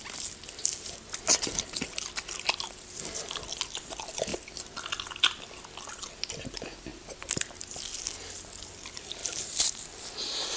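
A man biting, tearing and chewing raw ribeye steak close to the microphone: irregular wet smacks and clicks of teeth and mouth on the meat, with a louder burst near the end.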